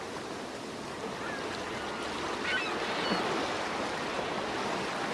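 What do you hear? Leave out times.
Steady outdoor ambient noise, an even hiss.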